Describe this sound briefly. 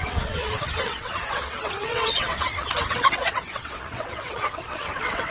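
A large flock of brown-red gamefowl chickens clucking all at once, many short calls overlapping, as they crowd around a feed bucket.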